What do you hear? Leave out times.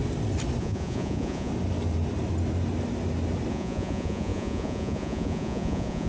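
Car cabin noise while driving on a snow-covered road: a steady low rumble of tyres and engine, with a constant low hum running underneath.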